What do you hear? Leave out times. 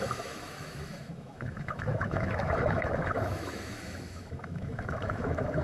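Scuba diver breathing underwater through a regulator.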